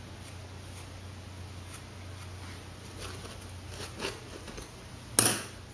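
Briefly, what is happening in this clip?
Small clicks and taps from a makeup palette and brush being handled.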